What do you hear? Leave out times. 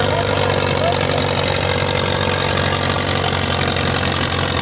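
An antique Farmall tractor's engine running steadily under load as it drags a stone boat.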